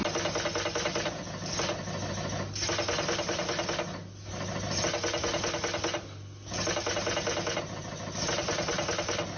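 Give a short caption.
Pearl-setting machine running as its press head fixes pearl studs onto a knit sweater.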